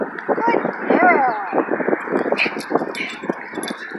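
An indistinct voice without clear words, with scattered short clicks.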